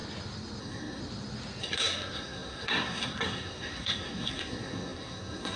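Steel tire levers clinking against a spoked motorcycle rim while a tire bead is worked onto it: four sharp metallic clicks in about two seconds, the loudest about two seconds in.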